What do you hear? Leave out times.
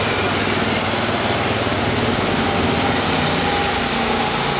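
Street traffic: motor scooters, cars and city buses running past over a steady noisy hiss, with people's voices in the background.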